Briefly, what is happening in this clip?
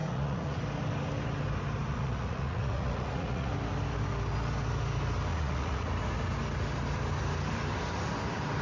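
Tracked demolition excavator's diesel engine running steadily, a low constant hum.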